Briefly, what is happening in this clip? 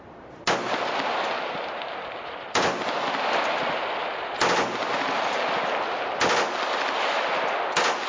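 AR-15-style rifle fired in slow single shots.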